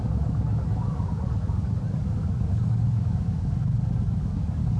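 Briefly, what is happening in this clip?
Steady low rumble.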